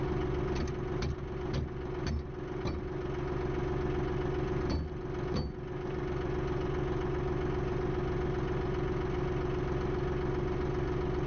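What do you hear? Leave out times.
John Deere 5055E tractor's three-cylinder diesel engine idling steadily.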